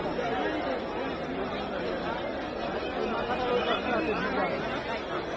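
Crowd chatter: many voices talking over one another at a steady level, with no single speaker standing out.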